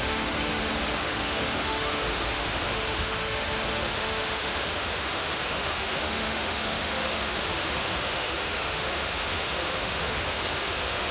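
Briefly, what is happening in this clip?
Small waterfalls and a cascading mountain stream rushing steadily over mossy rocks.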